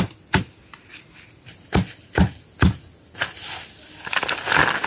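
A large knife chopping a pile of fresh green leaves for livestock fodder on the ground: three quick chops, a pause, three more chops, then the rustle of a hand scooping up the cut leaves.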